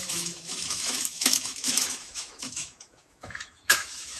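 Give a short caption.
Bundle of dry twigs rustling and snapping as it is handled and packed into a clay tandoor oven: a faint, irregular scatter of crisp clicks and crackles.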